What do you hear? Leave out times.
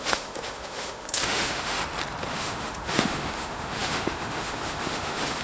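Dry leaf litter crunching in scattered crackles under a person's feet and knees.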